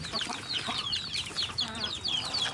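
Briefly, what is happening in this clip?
Chickens clucking.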